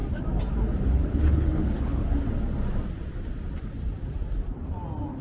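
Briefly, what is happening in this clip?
Night-time city street ambience.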